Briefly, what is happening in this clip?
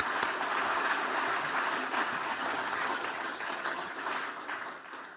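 Audience applauding.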